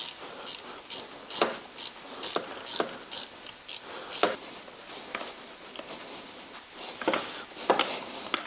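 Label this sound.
ratchet wrench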